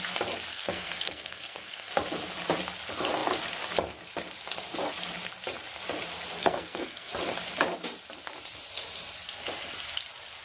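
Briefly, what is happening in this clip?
Green chillies and onion sizzling in hot oil in a steel kadai, a metal spatula scraping and clinking against the pan as they are stirred.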